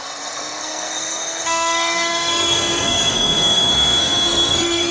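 DeWalt router with a 1/2-inch straight bit switched on, its motor spinning up over about two seconds to a steady high whine. It runs at full speed while cutting a dado groove in 3/4-inch birch plywood along a guide rail.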